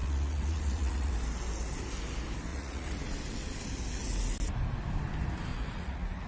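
Road traffic on a city street: cars driving past, heard as a steady low rumble with tyre hiss. The higher hiss drops away about five seconds in.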